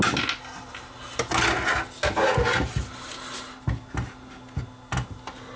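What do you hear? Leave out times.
Scattered clicks, knocks and rubbing as the sheet-metal and plastic parts of an HD DVD player are handled and its optical disc drive is worked loose and lifted out of the chassis.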